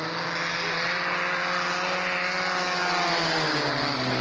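Racing snowmobiles running flat out past the track fence. The engine note holds a steady pitch as it grows louder to a peak about three seconds in, then drops a little in pitch and fades as they go by.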